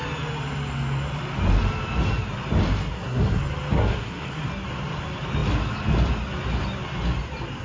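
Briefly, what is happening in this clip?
Diesel engine of a roll-off garbage truck running steadily.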